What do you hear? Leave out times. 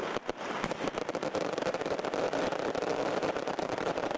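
Fireworks crackling.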